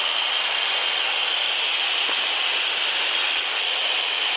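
Steady in-flight cockpit noise of a light single-engine airplane in cruise, heard through the headset intercom as an even, unbroken hiss.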